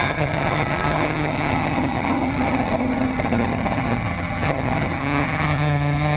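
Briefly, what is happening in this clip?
Suzuki RG500 square-four two-stroke engine running hard at high revs on track, its pitch climbing and dropping as it accelerates and shifts gears, with short breaks at the changes. Wind rushes over the microphone throughout.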